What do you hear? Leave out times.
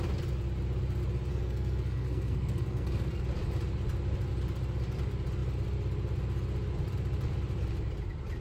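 Cabin sound of an Alexander Dennis Enviro400H MMC hybrid double-decker bus under way: a loud, steady low drone from the drivetrain.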